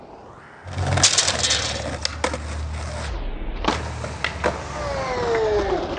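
Skateboard rolling over pavement, its wheels rumbling from about half a second in, with several sharp clacks of the board hitting the ground. A high falling whine sounds around four and a half seconds in.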